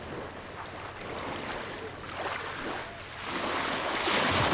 Trégastel, Bretagne, France. - quiet waves [Grève blanche]
Tregastel, Grève blanche.Ambiance très calme sur la plage, quelques voix et mouettes.Petites vagues.
Tregastel, Grève blanche.Very quiet ambiance on the beach.Soft waves.Somes voices and seagulls
5 August 2011, 11:50